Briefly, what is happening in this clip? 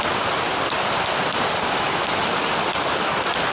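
Steady outdoor rushing background noise, with about a dozen faint, short high-pitched ticks scattered through it.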